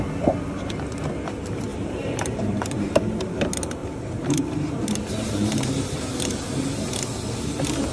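A ratchet wrench clicking and metal tools clinking on the exhaust fasteners of a catalytic converter: scattered sharp metallic clicks, bunched more closely about two to four seconds in.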